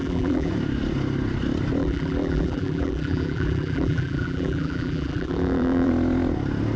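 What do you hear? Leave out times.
KTM dirt bike engine running under way, its pitch rising and falling as the throttle is worked.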